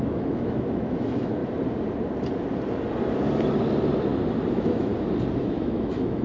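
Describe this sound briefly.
Steady road and engine noise of a moving car heard from inside its cabin.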